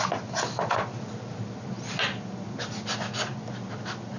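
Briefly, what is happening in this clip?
Stylus nib writing on reMarkable e-paper tablet screens, a string of faint short scratchy strokes and light taps.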